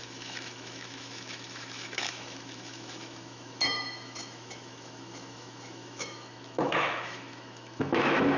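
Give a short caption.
New Ford Ranger front brake rotor and hub handled on a wooden workbench.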